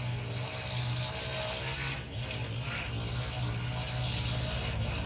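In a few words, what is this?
motorbike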